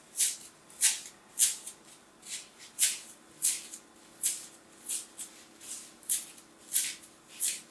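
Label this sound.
floral foam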